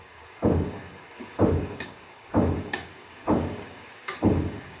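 Builders hammering, a heavy knock about once a second in a steady rhythm, five blows in all.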